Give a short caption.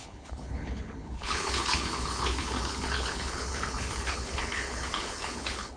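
Aerosol can of shaving foam spraying.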